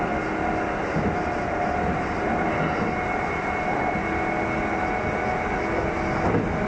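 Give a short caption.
Running sound of Kintetsu 2800 series motor car Mo 2813 heard from inside the car: steady rumble of wheels on rail with the traction motor's hum.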